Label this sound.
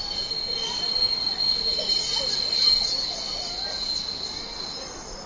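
wheel squeal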